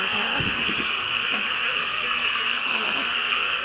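A steady, shrill insect drone, with faint voices in the background near the start.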